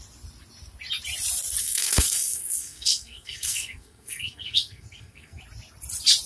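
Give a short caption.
Leaves and stems rustling as weeds are handled and pulled among ivy ground cover.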